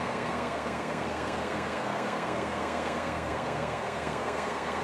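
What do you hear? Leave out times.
Ice resurfacing machine's engine running with a steady low hum as it drives across the rink.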